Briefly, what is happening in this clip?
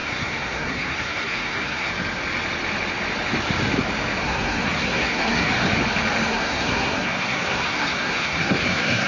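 Steady motor-vehicle engine and road noise, continuous throughout with no sharp events.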